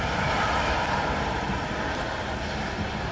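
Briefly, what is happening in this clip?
CFM56-7B jet engines of a Boeing 737-800 airliner running steadily, a dense noise whose tone wavers slowly and swells a little in loudness.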